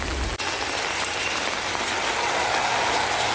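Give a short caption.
Heavy rain falling steadily on the airfield.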